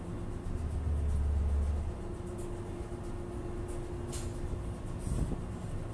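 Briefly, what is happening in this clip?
Steady low rumble of a merchant ship's running machinery heard inside a store room.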